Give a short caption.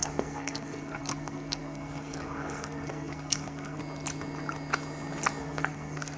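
A person chewing and biting food close to the microphone, with many small wet mouth clicks, over a steady low hum.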